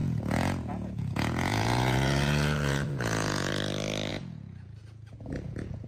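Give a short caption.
A 200 cc dirt bike's engine under way, its note rising and falling again and again as the rider accelerates and shifts.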